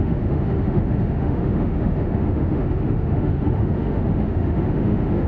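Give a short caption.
Steady low rumble in the cabin of a Boeing 787-8 rolling on the ground, its GEnx-1B engines holding an even setting with no spool-up.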